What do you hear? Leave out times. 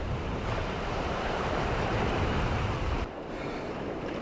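Surf washing and breaking over shoreline rocks, with wind buffeting the microphone.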